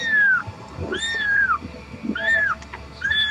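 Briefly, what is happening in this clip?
Very young Siamese kittens mewing.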